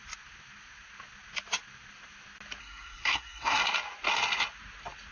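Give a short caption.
3D-printed plastic engine parts clicking and scraping as they are handled and fitted together, the red gear being pushed onto the crankshaft.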